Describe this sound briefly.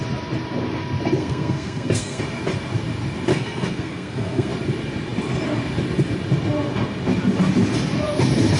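Train running along the track, heard from on board: a steady rumble of wheels on rail with a continual clickety-clack of clicks from the rail joints.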